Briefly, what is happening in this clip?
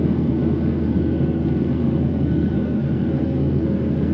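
Steady cabin drone of a Boeing 737-700 in flight: its CFM56-7B jet engines and the airflow over the fuselage as a constant rush, with a few steady hum tones over it.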